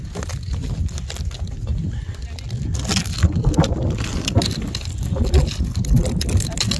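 Low, steady wind rumble on the microphone, with faint voices of people talking in the background and a few light clicks.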